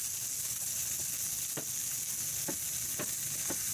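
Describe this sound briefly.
Fatty pork slices sizzling steadily in a frying pan, a constant high hiss as the fat renders out, with scattered small pops and crackles of spitting fat.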